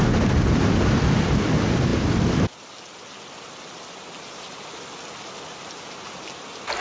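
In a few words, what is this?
water and birds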